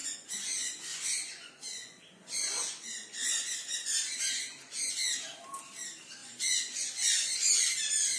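Parrots squawking: a string of harsh, shrill screeches in quick succession, loudest in the second half.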